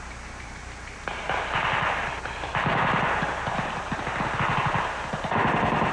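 Rapid gunfire from several rifles and automatic weapons in overlapping bursts, starting about a second in and loudest near the end: the volume fire of an infantry squad springing an ambush.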